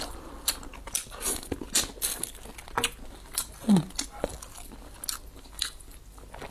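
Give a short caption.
Close-miked eating sounds: a person chewing and biting a soft steamed bun and pieces of stewed pork.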